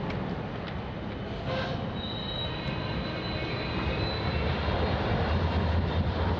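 Tram running on street rails, its steel wheels squealing in a thin high whine that starts about two seconds in, over a low rumble that grows louder in the second half.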